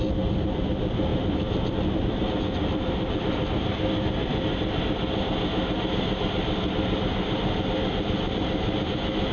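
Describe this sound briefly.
Steam tank locomotive in Thomas the Tank Engine livery working in the yard: a steady running noise with steam hissing from around the cylinders.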